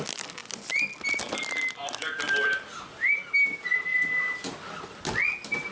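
Three whistled notes about two seconds apart, each sweeping quickly up and then held steady at the same high pitch for under a second, with a few softer, lower notes between them. Faint clicks run underneath.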